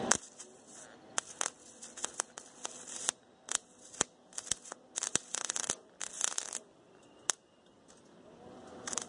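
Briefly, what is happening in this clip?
Electric arc welding on stainless steel tubing.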